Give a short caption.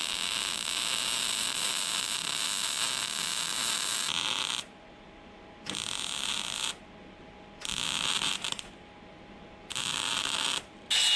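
Milwaukee cordless angle grinder cutting and grinding a steel strip, in several spliced stretches.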